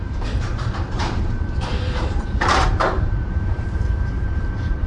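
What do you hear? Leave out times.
Eiffel Tower elevator car moving along the tower: a steady low rumble with a faint steady whine, and several brief louder noises.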